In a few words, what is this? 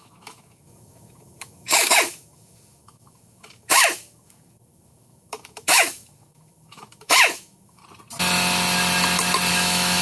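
impact wrench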